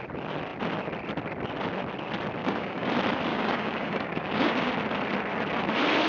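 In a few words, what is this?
wind noise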